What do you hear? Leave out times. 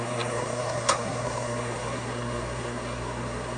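Lelit espresso machine pulling a shot. A click or two as the brew starts.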